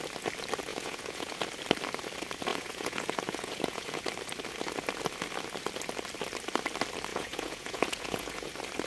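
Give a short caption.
Steady rain falling on a surface: an even hiss scattered with many separate drop ticks.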